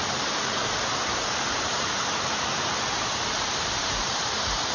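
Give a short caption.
Steady rushing of falling water, an even hiss with some low rumble.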